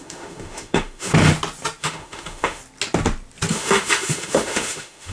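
Small cardboard boxes of trading cards, still in their shrink wrap, being set down and stacked on a table: a string of light thumps and knocks, the loudest about a second in.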